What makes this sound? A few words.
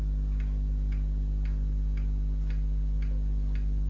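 ticking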